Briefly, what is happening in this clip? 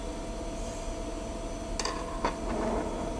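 Steady background hum.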